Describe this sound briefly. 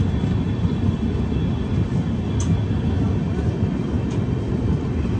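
Express train coach running along the track, heard from the coach side: a steady low rumble of wheels on rails.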